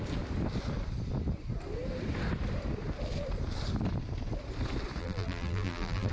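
Wind rushing over the microphone of a camera riding on a downhill mountain bike at speed, with the tyres running on wet dirt and the bike rattling and knocking over bumps throughout.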